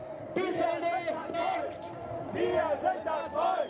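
Crowd of demonstrators shouting together, many voices overlapping, as a chant gets going and swells toward the end.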